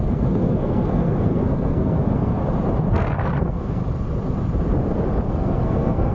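Wind rumbling on the microphone of a moving motorcycle, mixed with engine and road noise. A short hiss comes about three seconds in.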